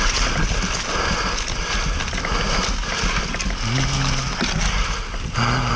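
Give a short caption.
Wind buffeting the camera microphone while mountain bike tyres roll over a leaf-covered dirt trail, with scattered sharp knocks and rattles from the bike over the bumps.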